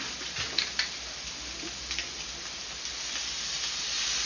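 A few faint clicks as a soy sauce bottle is opened, then soy sauce poured into a hot skillet starts to sizzle about three seconds in, a hiss that grows steadily louder.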